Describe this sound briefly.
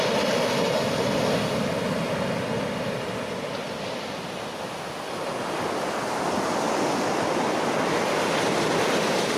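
Heavy shore-break waves crashing and washing up the beach, a continuous rushing roar that swells and eases several times as sets break.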